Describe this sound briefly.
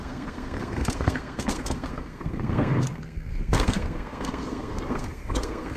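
2022 Nukeproof Dissent Comp mountain bike descending a rough dirt and gravel trail: tyres rumbling over the ground, with repeated sharp knocks and rattles from the bike over rocks and bumps.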